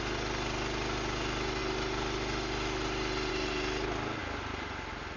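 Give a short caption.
Woodland Mills portable bandsaw mill running at full speed, its gasoline engine driving the band blade through a cedar log in a steady cut.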